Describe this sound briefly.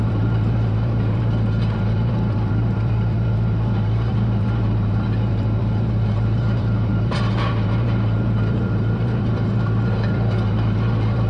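Tractor engine running steadily while pulling a ring roller across a field.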